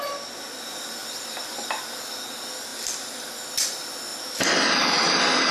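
Small butane torch being lit: gas hissing from the opened valve with a few sharp clicks of a flint spark striker, then about four and a half seconds in the flame catches with a sudden, much louder, steady roar. The flame is burning too hot and is turned down shortly after.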